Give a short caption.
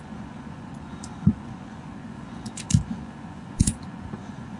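Small plastic building bricks being pressed and snapped together by hand: a run of sharp, irregular clicks, some louder than others.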